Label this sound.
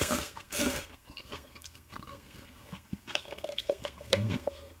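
slurping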